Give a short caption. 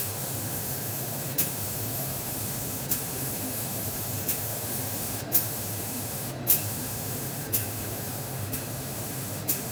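DeVilbiss SRi Pro Lite gravity-feed spray gun hissing steadily on compressed air while spraying a coat of clear leather lacquer.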